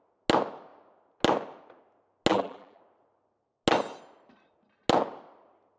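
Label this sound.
pistol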